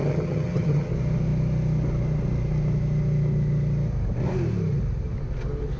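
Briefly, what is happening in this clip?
Suzuki SV650S's V-twin engine running steadily under way, with wind noise.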